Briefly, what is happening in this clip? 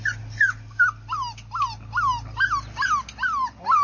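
A four-week-old flat-coated retriever puppy whining in a string of short yelps, each falling in pitch.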